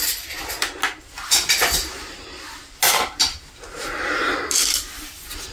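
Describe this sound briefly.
Small plastic craft accessories being picked up and put away: scattered sharp clicks and light clatter of hard plastic, with soft rustling in between.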